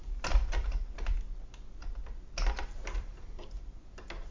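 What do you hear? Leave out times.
Irregular clicks and rustles of sleeved power-supply cables and their plastic connectors being handled, routed and pushed into place on a motherboard, over a steady low hum.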